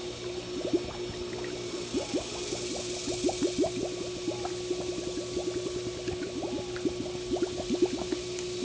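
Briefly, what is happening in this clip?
Pool vacuum hose held under water as it fills, gurgling with many quick small bubbles as the air in it is purged, over a steady hum.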